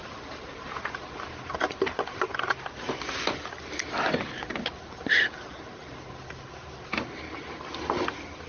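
Close handling sounds as a goat nuzzles and nibbles at a hand right by the microphone: a quick run of sharp clicks and knocks about one and a half seconds in, then rustling and a few scattered knocks.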